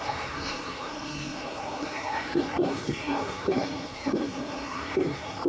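Marker writing on a whiteboard: a steady hiss, then from about halfway a series of short squeaks and taps as letters are stroked onto the board.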